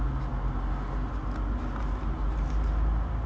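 A steady low background rumble at an even level, with no distinct events standing out.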